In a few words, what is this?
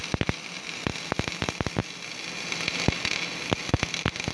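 welding arc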